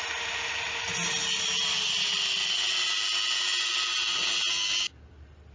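Angle grinder with a thin cutting disc slicing into the steel muffler casing of a motorcycle exhaust: a steady, loud whine with the hiss of metal being cut, the pitch sagging slowly as the disc bites in. It cuts off abruptly about five seconds in.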